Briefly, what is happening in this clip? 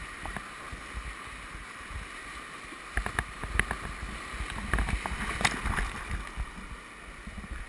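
Whitewater rapid rushing around a kayak, a steady roar of broken water.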